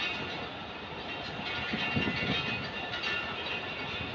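Passenger coaches of a departing train rolling past, their wheels clattering on the rails, with a cluster of heavier knocks about two seconds in.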